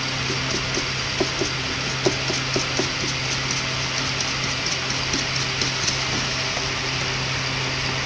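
A small brush scrubbing a circuit board, making faint scattered scratchy ticks, with one sharper click near the end, over a steady low hum.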